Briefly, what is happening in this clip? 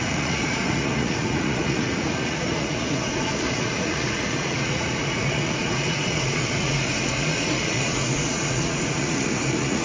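Napkin paper folding and two-colour printing machine running, a dense, steady mechanical noise.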